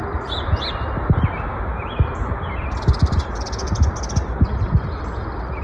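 Small birds chirping, with a fast, dense run of chirps from about two and a half seconds in, over a steady low rumble and scattered soft low thumps on the microphone.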